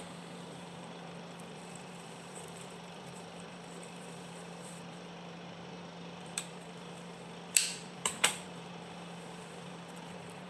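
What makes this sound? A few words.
scissors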